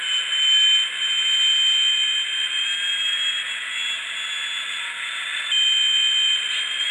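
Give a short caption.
Model diesel locomotive's sound decoder playing a diesel prime mover running through its small onboard speaker.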